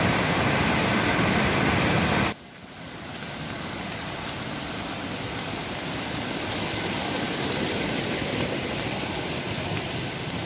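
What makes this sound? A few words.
stream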